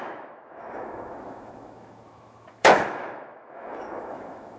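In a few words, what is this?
pistol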